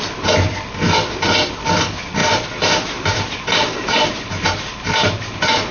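Steel M12 bolt being turned by a gloved hand into a threaded hole in an aluminium sump, a faint series of short rasping scrapes about three a second. It runs in freely: the threads are undamaged.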